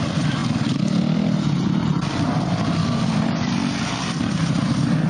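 Motocross dirt bike engines running and revving: a loud, rough, steady buzz with faint rises and falls in pitch.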